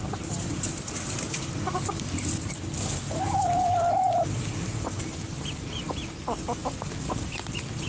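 Hens clucking softly as they feed, with one long, drawn-out hen call about halfway through that is the loudest sound, and a few short clicks later on.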